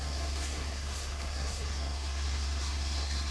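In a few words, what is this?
vehicle engine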